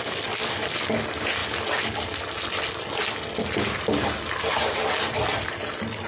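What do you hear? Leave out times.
Thick milk-and-cornflour sauce sizzling and bubbling in a non-stick frying pan while a wooden spatula stirs and scrapes through it, with many small crackles throughout.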